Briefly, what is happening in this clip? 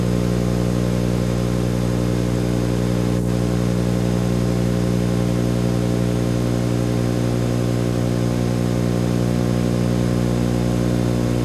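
Steady low hum with a stack of even overtones over a constant hiss, unchanging throughout.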